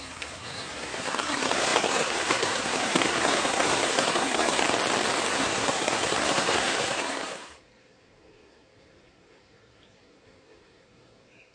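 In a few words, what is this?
rain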